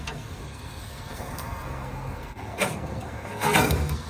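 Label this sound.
lawn mower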